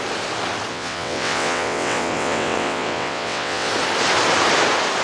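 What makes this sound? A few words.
ocean surf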